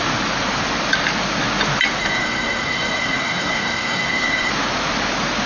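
Steady background hiss with a couple of light clicks about a second in and one sharp metallic clink about two seconds in, as a lid lifter hooks and raises the camp oven's coal-covered lid.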